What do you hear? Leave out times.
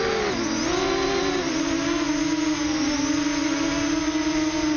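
FPV racing quadcopter's brushless motors and propellers whining in flight, the pitch rising and falling again and again as the throttle changes.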